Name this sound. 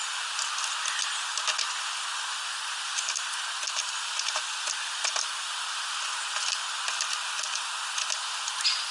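songbird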